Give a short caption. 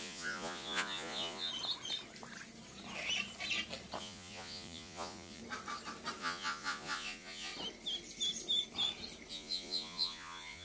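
Ducklings peeping.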